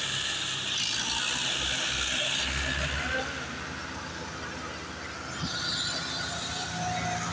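Diesel engines of a Fiat 480 tractor and a second tractor running under load as they pull a loaded sugarcane trolley out of a field, one tractor towing the other on a chain.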